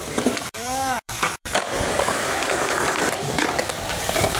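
Skateboard wheels rolling on concrete, with several sharp clicks and taps of the board. A brief voice call sounds about a second in, and the sound drops out abruptly several times.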